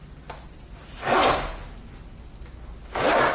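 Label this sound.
urination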